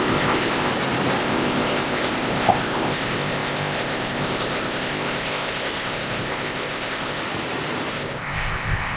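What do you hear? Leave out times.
Heavy tropical rain pouring down, a loud steady hiss.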